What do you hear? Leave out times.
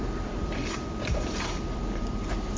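Eating biryani by hand from a steel plate: fingers gathering and squishing rice against the plate, with chewing.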